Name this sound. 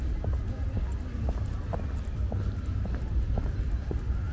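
footsteps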